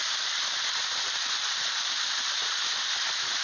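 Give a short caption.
Waterfall: water falling down a steep, stepped rock face close by, a steady, even hissing rush with most of its energy in the high range.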